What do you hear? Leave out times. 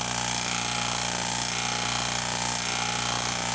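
HILTI half-inch cordless impact wrench on speed 3, hammering steadily and without a break as it drives a half-inch by 10-inch coarse-threaded bolt down into a wooden stump.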